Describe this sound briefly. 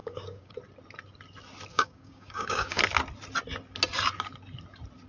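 Steel serving spoon scraping curry out of a metal kadai and tipping it onto paper plates: faint scattered clicks.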